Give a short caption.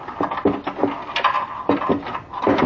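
Phillips screws being backed out of a circuit board with a screwdriver.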